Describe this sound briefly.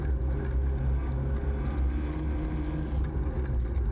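XY 1100R 4x4 buggy's engine at racing pace heard on board, revs climbing and dropping again and again, over a constant loud, deep rumble.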